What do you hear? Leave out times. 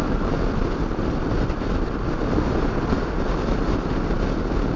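Kawasaki Versys 650 motorcycle cruising steadily at road speed: its parallel-twin engine running under a constant rush of wind and road noise, with no gear changes or revving.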